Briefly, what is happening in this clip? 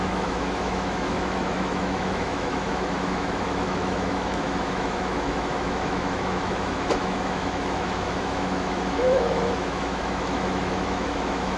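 Mexico City Tren Ligero light-rail train running, heard from inside the driver's cab: a steady rumble of wheels on rail with a constant hum of motors and equipment.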